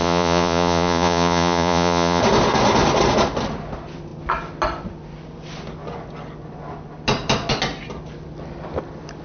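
A metal utensil stirring a small saucepan of butter sauce, a rapid clinking scrape for about four seconds, then sharp clinks against the pan: two about four and a half seconds in and a quick run of four around seven and a half seconds in.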